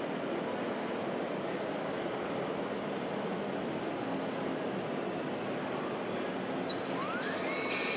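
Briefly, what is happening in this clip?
Radio-controlled model truck running.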